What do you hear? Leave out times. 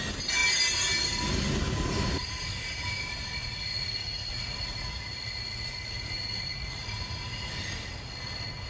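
Loaded coal cars rolling by on a curve, their wheels squealing in several steady high tones over a low rumble.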